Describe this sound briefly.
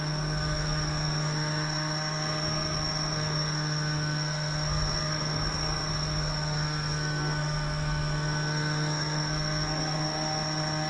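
Model aircraft's motor and propeller running steadily in flight, heard from a camera on the airframe: a constant high whine that wavers slightly in pitch over a steady low hum, with wind buffeting the microphone.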